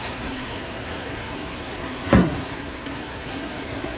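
Steady low background hum, with one short, louder sound a little past halfway through.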